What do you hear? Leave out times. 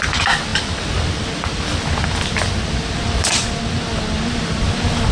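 A quick run of sharp clicks and knocks of hard objects.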